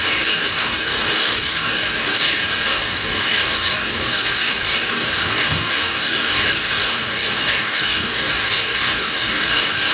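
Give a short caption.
Hottop home drum coffee roaster running early in the roast: its motor and fan whir steadily while pale coffee beans rattle and tumble in the rotating drum.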